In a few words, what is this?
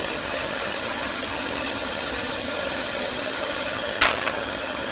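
hair dryer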